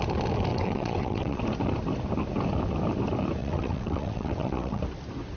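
Aluminium camping coffee percolator perking over a campfire: water bubbling and gurgling up through the tube into the glass top knob at full boil, with small crackles. It drops in level about four and a half seconds in.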